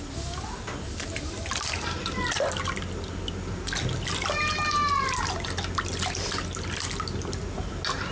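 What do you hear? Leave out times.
Water splashing and dripping in a metal basin as wild mushrooms are squeezed and washed by hand, with many short drips and splashes.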